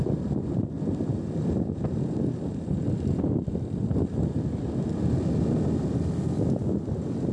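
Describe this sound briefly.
Steady noise of a motorcycle under way: wind rushing over the microphone mixed with engine and road noise.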